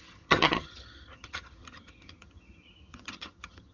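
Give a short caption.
Paper being cut and handled: scattered crisp clicks and rustles.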